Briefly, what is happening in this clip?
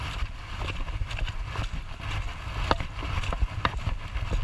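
Wind buffeting the microphone of a moving action camera, with scattered sharp clicks and rattles.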